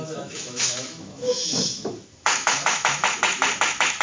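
Talk, then a marker scribbling on a whiteboard: a quick, even run of about a dozen short scratchy strokes, roughly seven a second, starting about halfway through.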